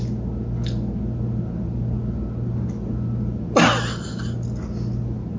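A short, loud vocal exclamation, a woman's high 'ooh' falling steeply in pitch, about three and a half seconds in. Before it there are a few faint clicks, and a steady low hum runs underneath.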